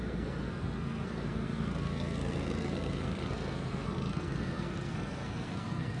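Small petrol engines of riding lawn mowers and ATVs running as they drive past one after another, a steady low engine drone.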